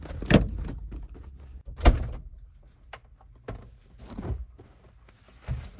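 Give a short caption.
Scattered knocks and thumps of camping gear and a Jeep being handled.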